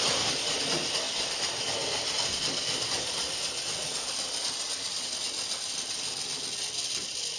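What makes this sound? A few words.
model locomotive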